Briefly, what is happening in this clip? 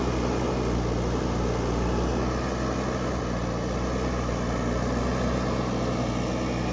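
JCB backhoe loader's diesel engine running steadily under load while the machine works soil.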